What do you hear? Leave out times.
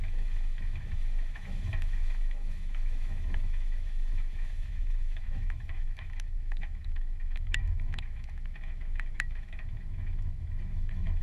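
A 2015 Jeep Wrangler Sport's 3.6-litre V6 and drivetrain running as it drives along a muddy trail, heard as a steady low rumble through a hood-mounted camera, with sharp ticks now and then.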